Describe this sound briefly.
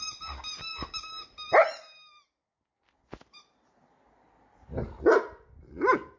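A dog barking in short bursts, mixed with repeated high-pitched squeaks from a squeaky toy chicken that he is playing with.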